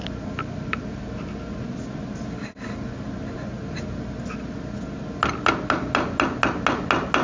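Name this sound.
clicks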